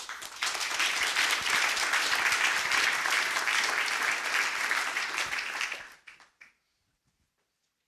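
An audience applauding, starting just after the beginning and dying away about five and a half to six and a half seconds in.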